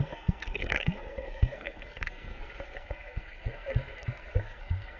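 Pool water heard from below the surface: muffled sloshing and gurgling, with many short, low pops.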